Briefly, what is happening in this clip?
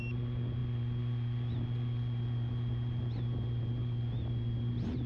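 A 7-inch FPV quadcopter's brushless motors and propellers spinning steadily at idle with a high whine.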